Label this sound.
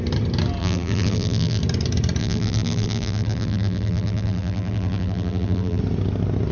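motorcycle engine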